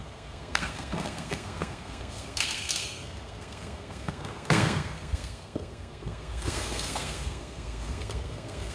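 Corrugated cardboard shipping box being opened by hand: the flaps scrape and rustle as they are pulled apart and folded back. There are several knocks, the loudest a thud about four and a half seconds in.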